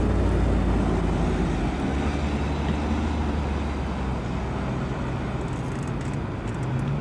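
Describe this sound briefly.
Seat Ateca SUV driving slowly past, its engine giving a steady low hum over tyre noise.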